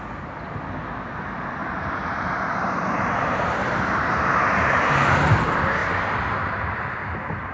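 A car passing on the street, its tyre and road noise swelling to a peak about five seconds in and then fading.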